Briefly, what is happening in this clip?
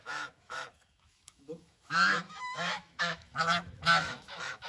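Flock of domestic geese honking, many rapid overlapping calls in about four bouts separated by short pauses.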